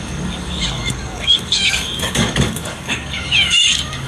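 A white kitten mewing shrilly several times, the last cry the loudest, as a puppy pins it down and mouths it. A brief scuffling noise comes about halfway through.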